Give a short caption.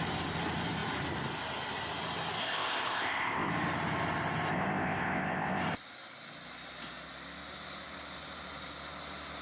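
Diesel engine of a Komatsu D355C crawler pipelayer working hard, its pitch rising and falling with engine speed.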